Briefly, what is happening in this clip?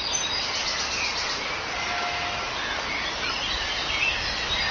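Several songbirds chirping and singing in woodland, short calls and a few higher trills scattered throughout.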